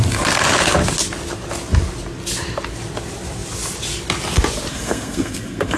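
Rustling and scratching in shredded paper and wood-shaving bedding, with scattered light clicks and one sharp knock about four and a half seconds in.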